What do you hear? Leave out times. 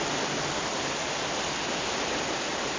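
Vintage pre-1964 Lionel three-rail toy train running around the track, a steady rushing rumble of wheels and motor that swells a few times as the train comes near.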